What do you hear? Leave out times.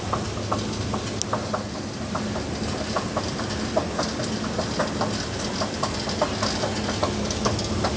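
Escalator running.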